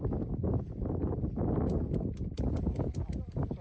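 Indistinct voices close to the microphone over a dense low rumble of handling or wind noise, with a run of sharp clicks in the second half.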